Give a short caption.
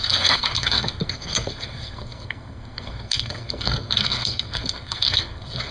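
Corrugated plastic split loom crinkling and clicking as it is worked by hand over a wiring harness.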